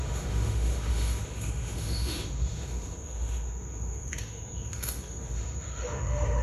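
A metal spoon scooping watermelon flesh, with a few faint clicks from the spoon against the melon, over a steady low hum. A short hummed 'mm' comes near the end while the person chews.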